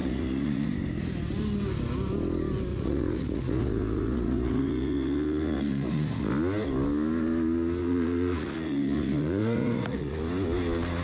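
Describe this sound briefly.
Motocross bike engine at full race pace, revving up through the gears and falling off again over and over as the rider accelerates and rolls off the throttle.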